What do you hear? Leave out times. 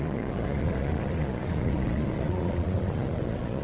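Engines of a slow line of cars and minivans running steadily at low speed, a continuous low engine sound.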